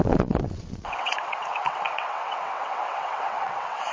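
Wind buffeting the microphone as a loud rumble, which cuts off abruptly about a second in. A quieter steady hiss with a few faint ticks follows.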